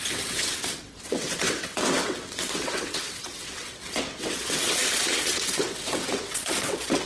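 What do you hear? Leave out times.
Plastic bubble wrap crinkling and rustling as it is pulled off a boxed vinyl figure, in irregular spells with a few sharper crackles.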